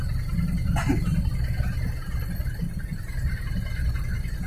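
Vehicle engine idling, a steady low rumble heard inside the cab, with a brief click about a second in.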